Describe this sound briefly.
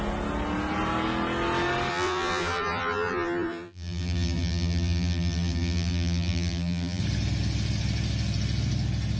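Drag-racing cars' and trucks' engines accelerating hard in a few edited clips, the pitch climbing during each pull.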